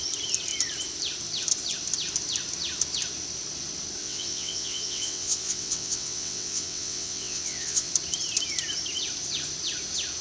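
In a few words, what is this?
birds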